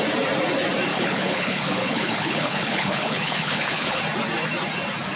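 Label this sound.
ambient noise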